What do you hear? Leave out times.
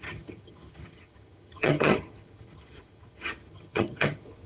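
Scattered clicks and knocks of pliers and a thick battery cable being handled on a wooden table as a terminal lug is squeezed onto the cable end without a crimping tool.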